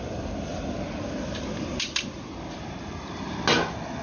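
Propane burner under a crawfish boiling pot running steadily, with two quick sharp knocks about two seconds in and a louder one near the end.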